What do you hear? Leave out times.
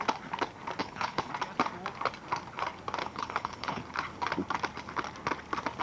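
Shod horses' hooves clip-clopping on a sealed road as several horse-drawn gigs trot past, a quick, irregular run of overlapping hoof strikes.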